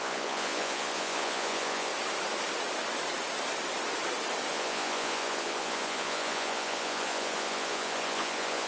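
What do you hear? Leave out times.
Fast river rapids rushing over rocks: a steady, even rush of white water.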